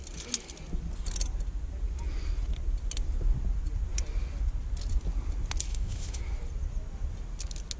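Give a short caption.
Climbing hardware on the harness rack (aluminium carabiners, quickdraws and protection) clinking and jingling in scattered bursts as the climber moves, over a steady low rumble.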